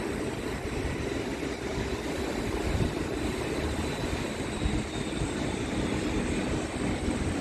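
Airplane engine noise at an airport: a steady, dense rumble with a faint high whine above it, easing slightly near the end.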